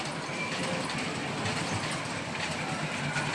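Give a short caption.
Miniature ride train running around its circular track.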